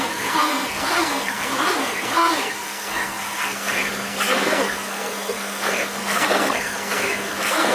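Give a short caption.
Numatic canister vacuum cleaner running with its Airo brush floor head pushed back and forth over a shaggy carpet: a steady motor hum under a swishing suction noise that changes as the head moves.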